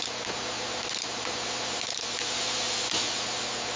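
A wrench ratchets in short, quick bursts of clicks as a braided hose fitting's nut is tightened, with a sharper single click about three seconds in, over a steady hum.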